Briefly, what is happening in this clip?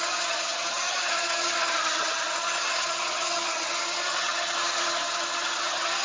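DYS 250 racing quadcopter's brushless motors and propellers spinning with the craft still on the ground, a steady buzzing whine whose pitch wavers.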